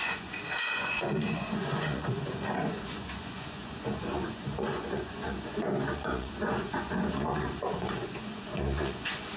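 Irregular clacks and knocks of clamps being slid along their metal bars and tightened against wooden boards, with wood knocking on wood.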